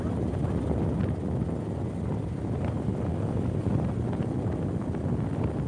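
Steady wind rumble buffeting the camera microphone on a moving motorcycle, with the motorcycle's engine and road noise running underneath.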